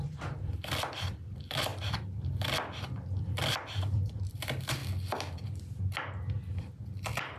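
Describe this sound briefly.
Knife chopping on a cutting board.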